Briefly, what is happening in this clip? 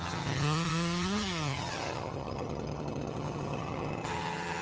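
Gas chainsaw idling steadily.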